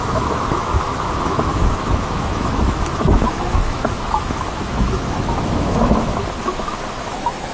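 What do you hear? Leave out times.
Muffled underwater water noise from a freediver's dive.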